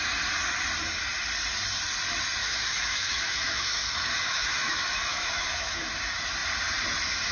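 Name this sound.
steam locomotive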